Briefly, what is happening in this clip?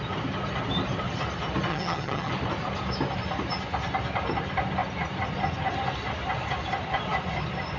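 Kobelco long-reach excavator's diesel engine running steadily as the arm and bucket work, with irregular clicks and knocks on top.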